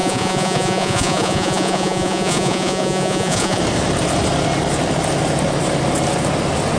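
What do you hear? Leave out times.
Steady rushing of wind and falling snow on a body-worn camera's microphone, with clothing rustle, while walking to a patrol car in a snowstorm.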